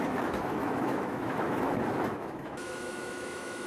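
Plastic ball-pit balls clattering and rattling as a dog moves among them, for nearly three seconds. Then a sudden change to a steady hum with a high steady whine.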